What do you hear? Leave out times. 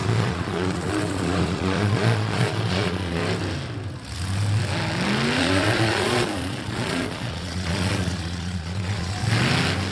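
V8 engines of demolition derby cars revving hard, their pitch climbing and falling back several times as the cars accelerate and push across the dirt arena.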